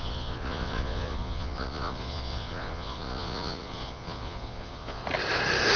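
Low, steady rumble of wind and rolling noise on a helmet microphone as a motorcycle coasts slowly with its engine off. Near the end the rider breathes out, a rushing breath into the mic.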